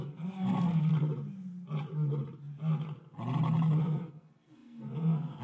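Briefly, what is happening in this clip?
A lioness and other lions giving territorial roars together.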